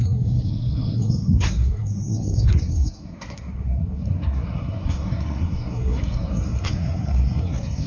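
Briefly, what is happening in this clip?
Outdoor ambience: a steady low rumble with birds chirping on and off, and a few sharp clicks and knocks.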